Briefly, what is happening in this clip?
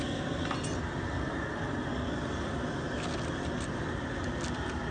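Steady rushing noise.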